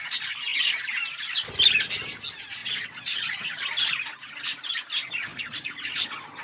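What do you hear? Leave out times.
A flock of budgerigars chattering continuously, many overlapping chirps and warbles at once.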